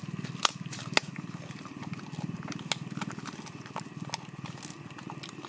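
A dog chewing up a treat, with sharp crunches, the loudest about half a second in. Under it, from the first moments, a continuous low pulsing rumble.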